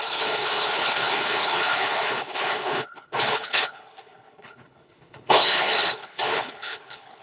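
Abrasive chop saw cutting through steel axle tube, a steady grinding whine that stops a little under three seconds in. The saw then runs in two more short bursts.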